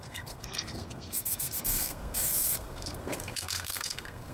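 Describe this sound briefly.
Aerosol spray-paint can hissing in repeated bursts: many short sprays.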